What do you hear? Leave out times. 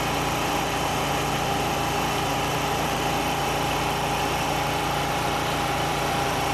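Kubota Z726X zero-turn's Kawasaki FX801 V-twin engine running steadily at high idle while both hydrostatic transaxles drive forward at full stroke, as part of purging air from the fresh hydro fluid.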